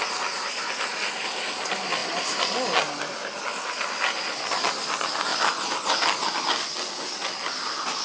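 Handheld gas torch hissing steadily with scattered crackles as its flame is passed over fresh epoxy resin to pop the air bubbles.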